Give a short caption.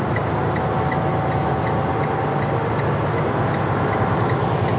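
Semi truck's diesel engine and tyre noise heard inside the cab while cruising on the highway, a steady drone that slowly grows louder.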